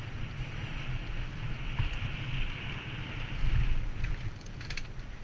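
Wind buffeting a helmet-mounted camera's microphone on a fast mountain-bike descent, over the rumble of the tyres on a dirt singletrack. A steady hiss runs through the middle, and a few short rattles come near the end.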